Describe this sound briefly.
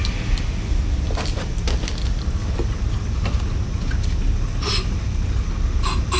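Aerosol carburetor cleaner sprayed through a straw into a small engine's intake.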